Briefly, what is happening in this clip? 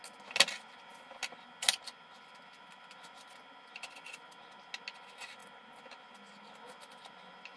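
Knife and hands working ripe plantains on a plastic cutting board: scattered sharp taps and knocks of the blade and fruit against the board.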